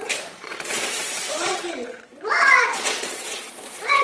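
Wrapping paper rustling and tearing as a present is unwrapped, then a child's voice, rising in pitch and the loudest sound, a little past halfway.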